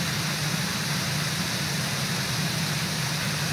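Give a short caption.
Steady rush of a river waterfall, an even hiss with a low rumble underneath.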